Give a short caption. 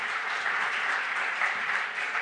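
Audience applauding, a dense steady clatter of many hands clapping.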